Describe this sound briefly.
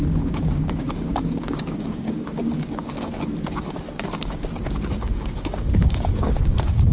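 Hooves of several horses walking on a dirt trail, a steady clip-clop heard from the saddle.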